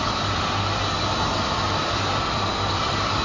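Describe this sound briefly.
Handheld hair dryer blowing steadily, a constant rush of air with a low hum underneath.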